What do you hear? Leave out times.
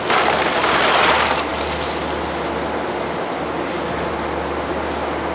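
Ice cubes tipped from a crate into a tub of sausages in water.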